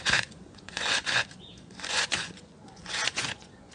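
Kitchen knife cutting through an onion on a plastic cutting board: four cuts about a second apart.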